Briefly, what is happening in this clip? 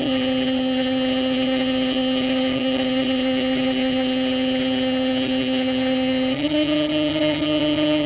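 Motor and propeller of a radio-controlled model plane whining at a steady pitch, heard from the onboard camera over a hiss of rushing air.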